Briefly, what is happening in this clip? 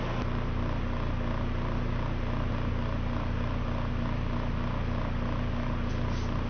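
Steady whirring room noise with a low hum.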